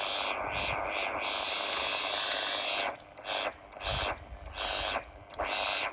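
Portable AM radio hissing with static as it picks up a homemade metal detector's coil oscillator. About halfway through, as a tin full of coins is held over the search coil, the hiss cuts out in three or four short gaps and comes back: the radio's response to metal near the coil.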